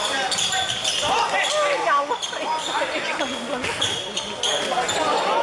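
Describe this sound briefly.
Basketball game sound in an echoing gym: the ball bouncing on the hardwood court amid players' and spectators' shouts.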